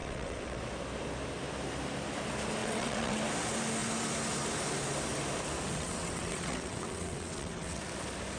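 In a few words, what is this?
truck engine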